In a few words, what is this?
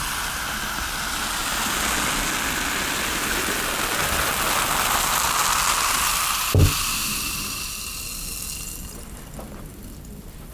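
soda can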